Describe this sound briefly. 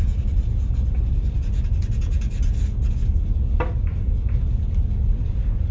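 Stick charcoal scratching and rubbing on drawing paper in a few short spells, over a steady low rumble.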